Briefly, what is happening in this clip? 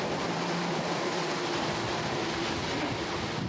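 Electric commuter trains at a station platform. First comes a low, steady hum from a train standing at the platform.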